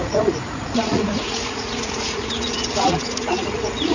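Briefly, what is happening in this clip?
Steady, high-pitched chirring of insects such as crickets, one unbroken tone, with faint wavering sounds underneath.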